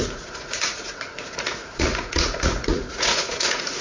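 Paper flour bag rustling and crinkling as it is handled. Several sharp knocks come through it: one just after the start and four in quick succession between about one and a half and two and a half seconds in.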